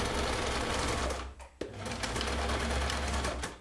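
Electric domestic sewing machine running a straight stitch through paper and a plastic page protector, in two runs with a brief stop just under two seconds in.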